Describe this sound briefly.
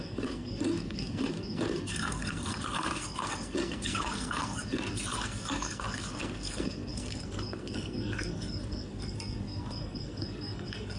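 Thin slab of frosted ice being bitten and chewed.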